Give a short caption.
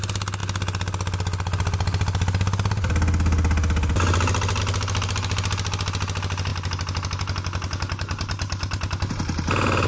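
Single-cylinder diesel engine of a two-wheel walking tractor running steadily with a fast, even firing beat while it pulls a loaded trailer.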